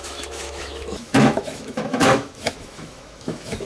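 Kitchen knife cutting raw tuna loin on a wooden board: two loud knocks of the blade meeting the board, about a second and a half and two seconds in, then a few lighter taps and clicks.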